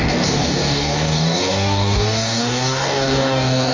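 Hilti cut-off saw running and cutting into a steel railroad rail; its pitch rises about halfway through as it speeds up, then holds steady, with a high hiss of the cut.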